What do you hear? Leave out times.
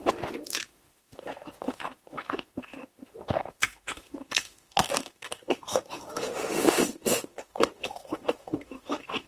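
Close-miked eating of Carbo Buldak stir-fried instant noodles: wet chewing with a run of small clicks, broken by several longer slurps of the saucy noodles.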